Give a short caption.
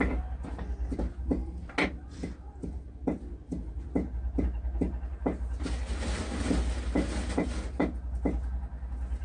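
Cooking utensils and dishes knocking and clinking as they are handled, in many short irregular knocks.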